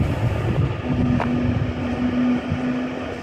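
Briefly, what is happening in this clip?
Class 390 Pendolino electric train at the platform, giving off a steady hum and rush of running equipment.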